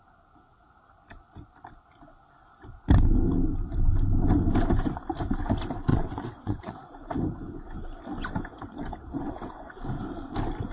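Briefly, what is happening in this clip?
Whitewater rushing and splashing around a kayak's bow-mounted action camera as it runs rapids, water slapping the camera with many sharp splashes.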